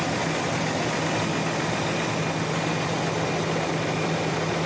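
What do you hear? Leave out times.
Cummins ISX 14.9-litre six-cylinder diesel engine of a 2005 International 9400i semi truck idling steadily, a constant low hum with no revving.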